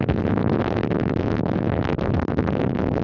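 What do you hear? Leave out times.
Bicycle rattling over cobblestones: a loud, steady clatter of tyres and frame shaking on the uneven stones, with dense small knocks throughout.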